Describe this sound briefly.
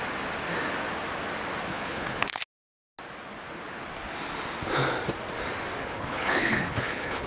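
Running footsteps on rocks and dry leaves, with a rapid rattling and knocking from the jostled gear and hard breathing from the runner.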